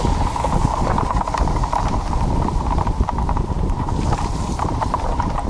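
Ride-along noise from a small electric vehicle moving over a wet street: continuous rattling and knocking of the vehicle and its camera mount, with wind rumble on the microphone and a steady high whine.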